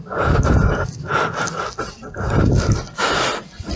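A man breathing hard close to the microphone, with two heavy breaths about half a second and two and a half seconds in.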